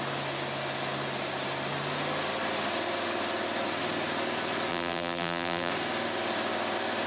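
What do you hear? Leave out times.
Engine running on a Rochester marine carburetor under test, kept running by holding the choke.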